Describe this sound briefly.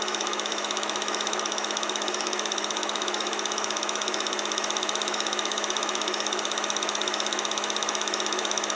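Steady mechanical whir of a film projector running, an even clattering hum with a constant low drone underneath.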